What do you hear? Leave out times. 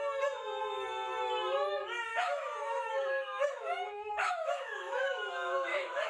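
Several Siberian huskies howling together, many overlapping howls wavering up and down in pitch.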